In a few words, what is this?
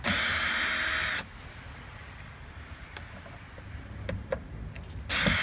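cordless drill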